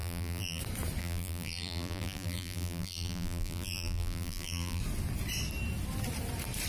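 Short, high-pitched squeaky calls repeating roughly once a second, over a low rumble.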